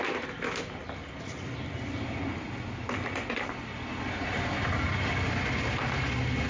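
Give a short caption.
Salted, chilli-coated mango slices being lifted out of a steel pot by hand and dropped onto a plastic tray.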